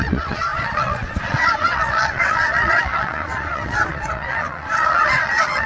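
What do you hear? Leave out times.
A large flock of geese flying overhead, many birds honking at once in a continuous overlapping chorus.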